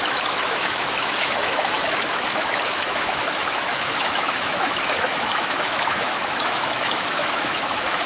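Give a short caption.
Small mountain creek flowing and trickling steadily over rocks.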